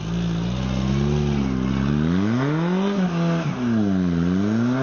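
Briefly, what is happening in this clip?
Sporting trials car engine revving hard as the car struggles for grip on a steep hill. A high rev falls away and holds steady.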